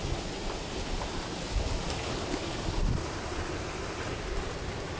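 Steady rush of flowing stream water mixed with wind buffeting the microphone, with a couple of low thumps about two and three seconds in.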